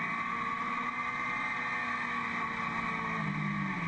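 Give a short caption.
Car-cross buggy's motorcycle-derived engine heard from on board at racing revs on a dirt track.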